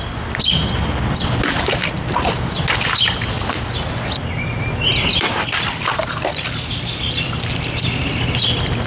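Cold Steel Hold Out XL folding knife slashing through a water-filled plastic bottle on a wooden stump, with several sharp cracks and a spray of water. A steady, pulsing insect chirr and bird chirps run underneath.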